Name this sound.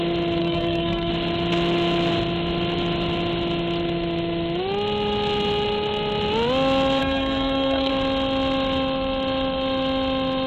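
model airplane motor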